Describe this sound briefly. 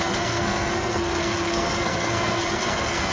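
Self-propelled forage harvester chopping maize: engine and chopping gear running steadily under load, with a constant whine over the heavy machine noise.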